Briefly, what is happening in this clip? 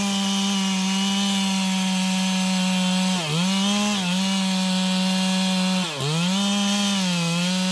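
Two-stroke chainsaw cutting into the base of a tree trunk.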